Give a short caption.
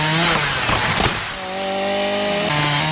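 Small electric motor spinning a thin cutting disc on a toy tractor, a steady whine that sags in pitch each time the disc bites into a twig trunk, several times, with short clicks at some of the cuts.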